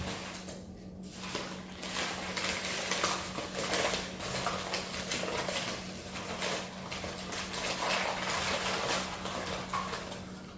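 Small glasses clinking and clattering against each other as they are handled and lifted out of a box, a run of quick knocks and rustles.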